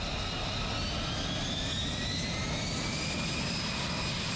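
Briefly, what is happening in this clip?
F-35B Lightning II jet engines running loud and steady.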